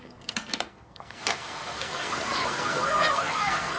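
Car alarm whooping faintly and muffled in the background, with a few sharp clicks in the first second and a half.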